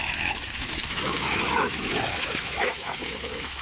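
A dog making irregular, breathy, noisy sounds, with no clear barks.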